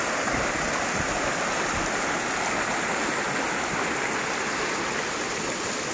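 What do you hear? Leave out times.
Shallow, rocky river water rushing steadily over and around stones in small rapids.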